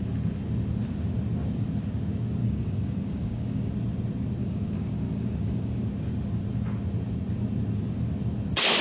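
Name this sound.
gunshot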